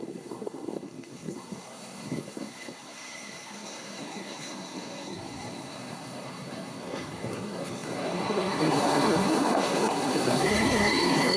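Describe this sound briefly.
Rhaetian Railway passenger train on the Bernina line approaching and passing close by.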